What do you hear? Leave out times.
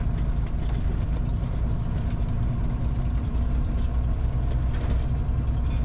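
Heavy truck's diesel engine running steadily as the truck drives on a dirt road, heard from inside the cab.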